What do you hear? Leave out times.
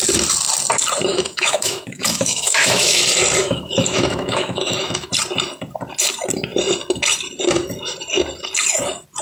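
Lump of ice being bitten and chewed, with irregular crunching and crackling throughout.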